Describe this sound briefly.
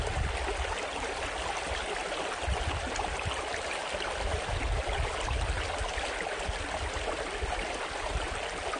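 Shallow rocky mountain stream running over stones and through a small riffle: a steady rush and ripple of water, with a low rumble that comes and goes underneath.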